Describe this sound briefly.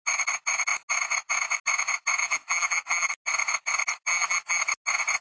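Audio wrecked by thousands of repeated re-encodes.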